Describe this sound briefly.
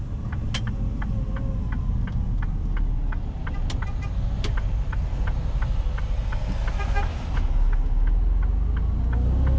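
Mercedes-Benz Arocs truck's straight-six diesel engine running under load, heard from the cab, its low note shifting several times as it pulls.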